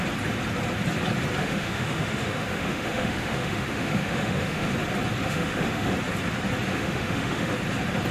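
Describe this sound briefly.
Steady, unbroken rain with a faint steady hum underneath.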